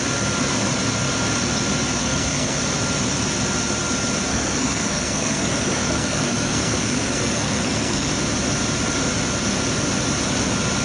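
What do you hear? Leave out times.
Electric single facer corrugating line running: a loud, unchanging machine drone with a strong high hiss and a thin steady tone running through it.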